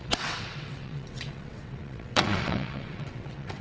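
A sharp click, then about two seconds later a louder knock with a short rushing tail: the latch and door of a fibreglass boat console being opened.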